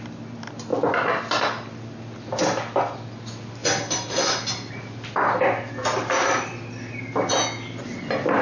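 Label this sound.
cutlery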